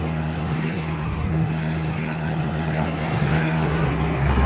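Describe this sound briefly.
Toll-road traffic.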